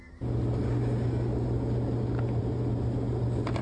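Steady low mechanical drone and rumble inside a tour bus, starting abruptly about half a second in and holding even, with a few faint clicks near the end.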